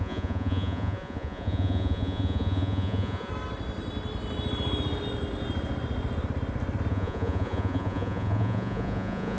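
Jawa 42 single-cylinder motorcycle engine pulling away and accelerating, heard from the rider's seat. The engine note rises in pitch in the second half, breaks briefly at a gear change, and then climbs again.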